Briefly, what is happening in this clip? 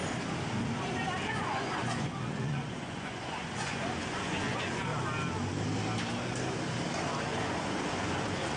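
Street traffic noise from slow-moving cars and motorbikes, a steady low rumble of engines.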